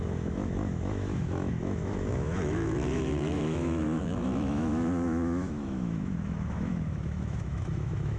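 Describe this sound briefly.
Honda 250 four-stroke motocross bike engine under way, heard close up from the rider's helmet camera. It revs up and falls back several times as the throttle opens and closes.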